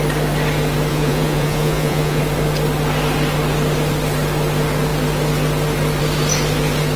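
Steady low hum with an even hiss: room tone with no speech.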